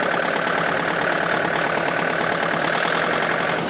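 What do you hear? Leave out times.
A vehicle engine running steadily at idle without a break, its pitch and level hardly changing.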